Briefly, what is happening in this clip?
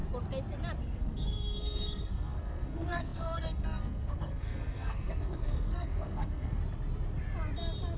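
Street traffic rumbling steadily, with vehicle horns tooting several times, and people's voices talking in the background.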